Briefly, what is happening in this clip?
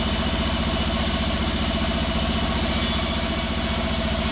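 Large sawmill band saw running steadily while a teak log is fed through it and ripped lengthwise into a board.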